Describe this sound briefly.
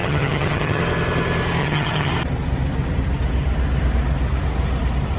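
Heavy diesel engine idling steadily with a low drone.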